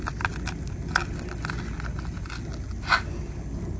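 Folding knife cutting through small whole baitfish on a plastic cutting board: a string of short, sharp crunches and taps as the blade goes through flesh and bone, the loudest about three seconds in.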